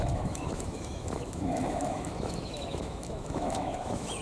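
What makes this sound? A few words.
footsteps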